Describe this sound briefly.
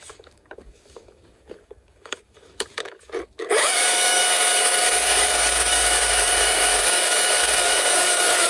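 Husqvarna T540iXP battery chainsaw on a standard BLI 200 battery, at full power with eco mode off, cutting through a dense, seasoned holm oak log: a steady electric motor whine with the chain rasping through hard wood.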